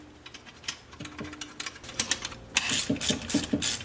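Ratchet wrench clicking in quick, even strokes, about five clicks a second from about two seconds in, as crankcase bolts are run down snug; before that, only faint scattered ticks of tool and metal handling.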